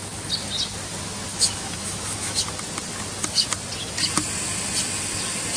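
Eurasian tree sparrows chirping: short, high chirps scattered irregularly. From about four seconds in there is a thinner, more continuous high twittering. A steady low hum runs underneath.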